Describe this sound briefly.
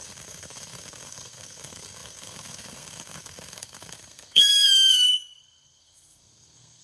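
Keystone Road Rage fountain firework spraying sparks with a steady hiss.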